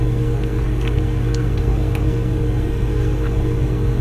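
A few faint, scattered clicks from hands handling a cordless drill's chuck and the small part clamped in it, over a steady low hum.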